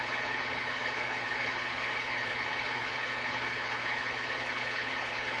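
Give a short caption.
Steady static hiss from an old CB radio receiver's speaker with the squelch open, over a low hum.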